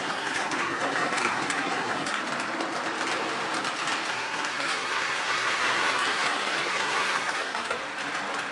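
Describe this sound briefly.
Lionel O-gauge toy train running on the layout's track: a steady mechanical running noise with dense fine clicking.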